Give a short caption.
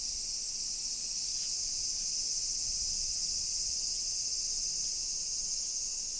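A chorus of summer cicadas buzzing continuously, a steady high-pitched drone.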